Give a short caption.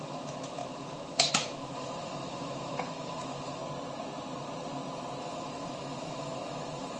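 Steady fan-like hum of kitchen ventilation, with occasional light knocks and scrapes of a wooden spatula against a frying pan as food is stirred.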